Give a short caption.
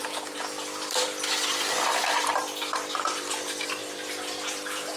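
A cordless drill-driver whirs briefly, unscrewing the cover of an air compressor's pressure switch, with sharp clicks and knocks as the plastic cover is handled. A steady faint hum runs underneath.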